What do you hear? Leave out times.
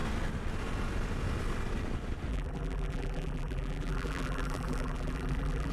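KTM 390 Adventure's 373 cc single-cylinder engine and exhaust under way, the engine note rising and falling as the throttle changes.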